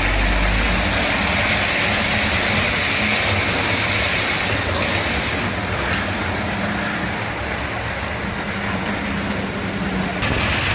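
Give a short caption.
HO-scale model trains running on the layout: a steady whirr of the locomotive motors and the rolling of wheels on the track, with a low hum underneath.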